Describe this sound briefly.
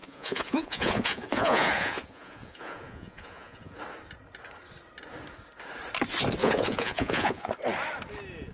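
Knocks and clatter of gladiator armour and a shield moving close to the microphone, scattered irregularly, with voices talking and calling out around them.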